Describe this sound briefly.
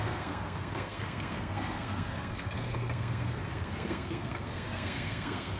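Steady factory machinery noise with a low hum, and about five sharp clicks from pliers working thin lead wires in a hub motor stator.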